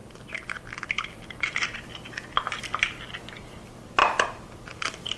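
Eggs being cracked by hand: a run of light taps and crunches of shell, with a sharper crack about four seconds in.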